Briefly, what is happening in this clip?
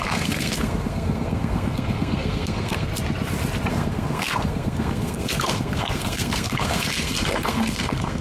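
Shallow muddy floodwater splashing and sloshing as a person wades barefoot and sweeps their hands through it to feel for fish.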